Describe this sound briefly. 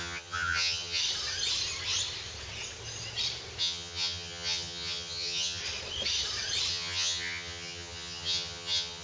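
Birds chirping and calling all around, many short chirps one after another, over a faint low hum.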